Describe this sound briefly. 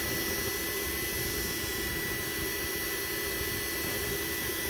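Pond filtration equipment running: an Alita AL-series air pump and a sand-filter water pump giving a steady mechanical hum and hiss with a thin, steady high tone.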